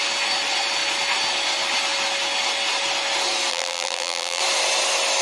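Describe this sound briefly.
Koblenz WD-2.5 L 2.5-gallon wet/dry shop vacuum running, loud, a steady motor whine over a rush of air through the hose and crevice tool.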